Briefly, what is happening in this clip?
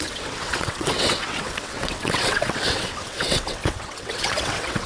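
Uneven splashing and squelching of feet and fatbike tyres pushed through waterlogged marsh and wet snow, with a few sharp clicks.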